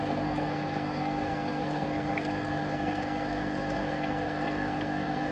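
Aquarium pump humming steadily on a few fixed tones, with water trickling and faint scattered ticks.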